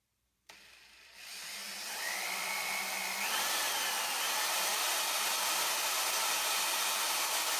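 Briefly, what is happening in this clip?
Corded power drill with a right-angle attachment, turning a Forstner bit to bore a hole into wood. A few light knocks come first as the bit is set.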